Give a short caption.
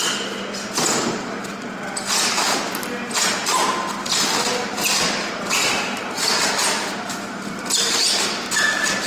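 Hammers driving chisels into a large foam block, two people hacking chunks out of it.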